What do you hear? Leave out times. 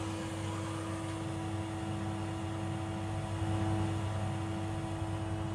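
Shop vacuum switched on.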